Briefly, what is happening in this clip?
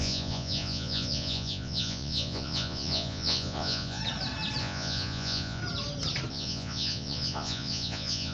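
Chickens clucking.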